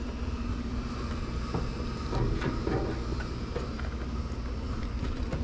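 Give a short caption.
A steady machine hum with scattered short metallic clinks and knocks, as of hand tools handling metal parts.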